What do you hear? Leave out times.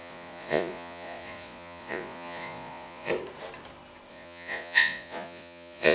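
Utility knife cutting small slivers off the edge of a leather piece on a cutting mat, rounding off a corner with tiny straight cuts.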